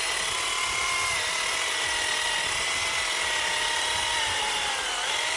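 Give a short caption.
Ribimex PRBAT20/TRO battery chainsaw, powered by two 20 V batteries, running at speed and cutting through a log.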